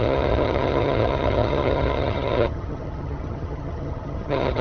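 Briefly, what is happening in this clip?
Voice talking with several short pauses, over the steady low rumble of a car idling while stopped, heard inside the cabin.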